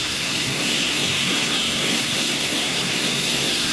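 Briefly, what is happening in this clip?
Hot-air welding machine running steadily: a hiss from its hot-air blower over a low, steady hum while it welds edge tape onto a panel of an inflatable surfboard.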